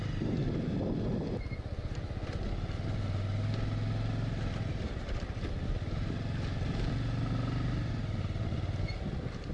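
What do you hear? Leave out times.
Motorcycle engine running at steady, low revs while the bike rides a rough gravel track.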